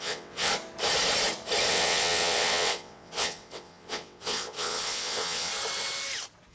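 Cordless drill boring a hole through a minibike's metal frame: several short trigger bursts, then two longer runs with a steady motor whine, stopping near the end.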